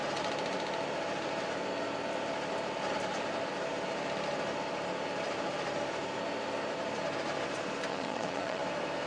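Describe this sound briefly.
Kubota MZ755 tractor's diesel engine running steadily under way, heard inside the closed cab.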